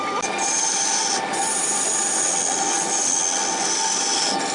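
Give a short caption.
Turning chisel cutting into a spinning wooden spindle on a wood lathe: a loud scraping hiss of shavings peeling off the wood.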